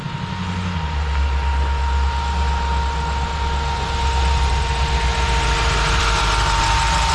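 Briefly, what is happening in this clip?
Hot-rodded 1934 Ford pickup's 350 Chevy small-block V8, fed by three carburetors, rumbling at low speed as the truck drives closer, growing steadily louder.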